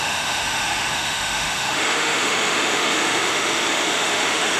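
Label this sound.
metalworking tools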